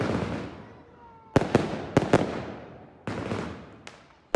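Aerial fireworks shells bursting overhead: a rapid series of sharp bangs, several in quick pairs, each followed by a long fading rumble and echo.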